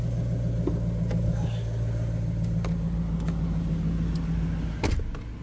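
Ram TRX's supercharged 6.2-litre V8 idling steadily on remote start. Near the end a single thud, the driver's door shutting, after which the engine sounds quieter and muffled from inside the cab.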